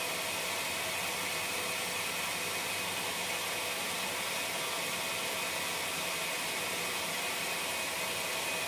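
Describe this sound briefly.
Band sawmill blade ripping lengthwise through a wadang (Pterospermum javanicum) cant: a loud, steady sawing noise with a high whine running through it.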